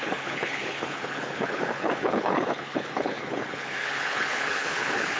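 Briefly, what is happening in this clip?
Small boat's outboard motor running steadily under water rush and wind on the microphone.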